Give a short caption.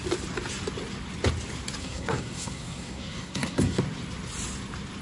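Hands handling the plastic body shell and internal parts of a Unitree Go1 robot dog during disassembly: scattered clicks, taps and light scrapes of plastic.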